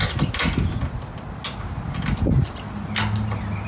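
Scattered sharp metallic clicks and clinks of a 9/16 socket and ratchet being handled and fitted onto the grille nuts, with a faint low steady hum starting about three seconds in.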